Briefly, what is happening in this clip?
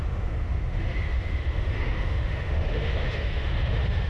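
Boeing 777-200 airliner's jet engines through approach and landing: a steady low rumble, with a thin whine that falls in pitch around touchdown, the noise easing slowly as the aircraft rolls away down the runway.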